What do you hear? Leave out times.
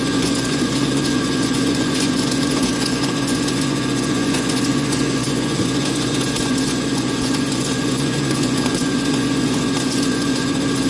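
Countertop blender motor running steadily, blending a slush of Sprite, gummy candies and ice pops in a glass jar.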